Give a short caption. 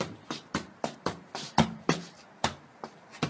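A football being juggled.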